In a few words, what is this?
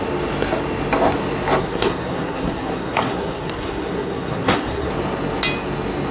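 stirring spoon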